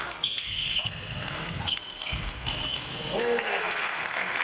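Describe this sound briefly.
Table tennis rally: the ball clicking off bats and table, with voices in the background.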